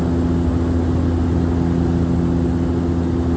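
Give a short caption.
Turboprop airliner's engines and propellers running at a constant setting, heard inside the passenger cabin: a loud, even hum with several fixed low tones over a steady rush of noise.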